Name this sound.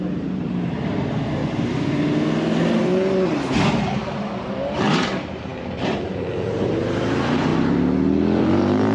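car engine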